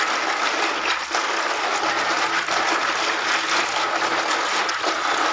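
Hands swishing and scrubbing a basin full of freshwater snails in water: steady splashing with many small clicks of the shells knocking together as the snails are rinsed clean.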